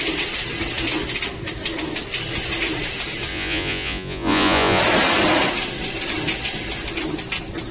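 Pillow-type flow-wrap packaging machine running as it wraps single tape rolls: a repeating low hum with light ticking. About halfway through there is a louder rushing hiss lasting just over a second.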